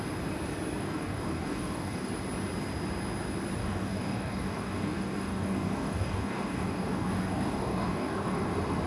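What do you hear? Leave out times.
Kawasaki–CRRC Qingdao Sifang CT251 metro train pulling into an underground station, heard through the platform screen doors. A rumble builds.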